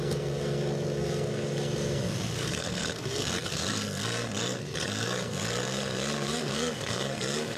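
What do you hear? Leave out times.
Demolition derby car's engine, heard close up from over the hood, revving up and down as the car drives and manoeuvres.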